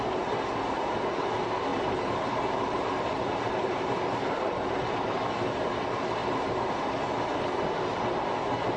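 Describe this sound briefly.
Tobu 5700 series electric train with nose-suspended traction motors running steadily at speed, heard from the cab: an even, unbroken running noise of wheels on rail and drive.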